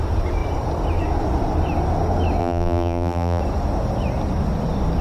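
Outdoor ambience at the water's edge: a steady low rumble with a soft hiss, and a scatter of short, faint, falling chirps.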